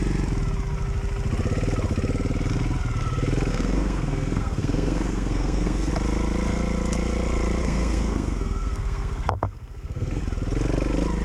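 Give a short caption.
Enduro dirt bike engine running over rough ground, revving up and down as the throttle is worked.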